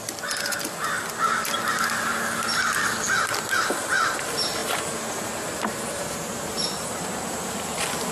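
A crow cawing in a quick series for a few seconds, and again near the end, over the faint steady hum of honey bees at an open hive. Sharp clicks and knocks of a metal frame grip and hive tool on the wooden frames, the loudest about five seconds in.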